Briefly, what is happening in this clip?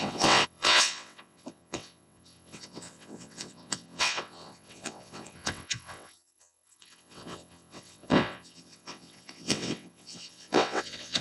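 Handling noise from a Festool Domino DF 500 joiner and its plastic Systainer case: irregular clicks, knocks, scrapes and a few sharp snaps as the tool is lifted out and a trim stop is clipped onto its front. The joiner's motor does not run.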